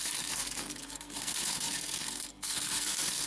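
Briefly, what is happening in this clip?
Plastic roasting bag crinkling as it is cut open with scissors and pulled apart.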